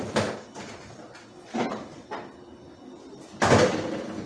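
Knocks and clatters of containers being shifted about inside an open refrigerator while a bowl is taken out, a few separate bumps with the loudest clatter about three and a half seconds in.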